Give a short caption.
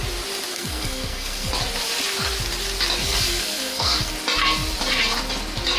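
Diced vegetables and ham sizzling in oil in a wok while a metal ladle stirs them.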